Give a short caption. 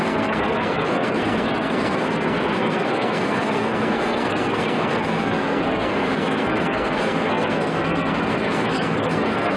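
A steady, even hiss of noise that does not change, with no distinct sounds standing out from it.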